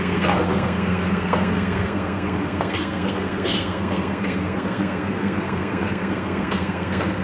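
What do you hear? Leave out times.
Metal ladle and tongs clinking and scraping against a steel wok as stir-fried noodles are tossed.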